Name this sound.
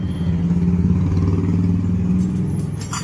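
vehicle engine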